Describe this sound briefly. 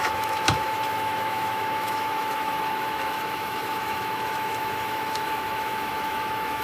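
Vegetables and soy curls simmering in a frying pan on an induction cooktop, with a spatula scraping and tapping in the pan.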